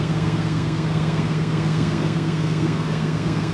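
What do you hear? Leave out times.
A steady, low motor hum at a constant pitch, over a faint even hiss.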